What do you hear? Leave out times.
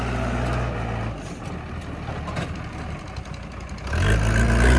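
Diesel engines of a JCB 3DX backhoe loader and farm tractors running and revving, rising and falling in pitch, with several abrupt breaks between stretches.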